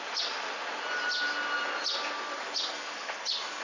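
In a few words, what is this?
roller shutter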